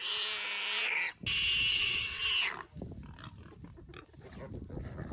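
Loud, harsh animal squealing in two long cries of about a second each, both starting and stopping abruptly, followed by a quieter low rumble.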